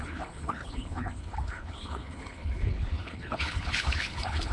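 Water splashing and dripping as a wet cast net is hauled in by its rope through shallow pond water, in irregular short splashes, over a low rumble of wind on the microphone.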